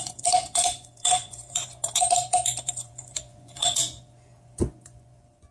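Spoon tapping and scraping inside a jar of crab paste, a quick irregular run of clicks with a faint ringing note, stopping a little after three and a half seconds in; one dull knock about a second later.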